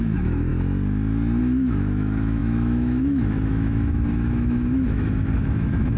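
Triumph Speed 400's 398 cc single-cylinder engine accelerating up through the gears. The revs climb, then drop at each upshift, four shifts about a second and a half apart.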